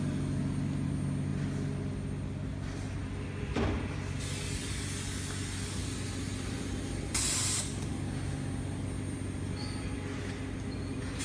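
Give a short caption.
Oxygen-fed ozone generator equipment running with a steady electrical hum.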